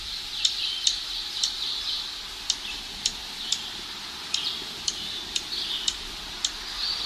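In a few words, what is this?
junco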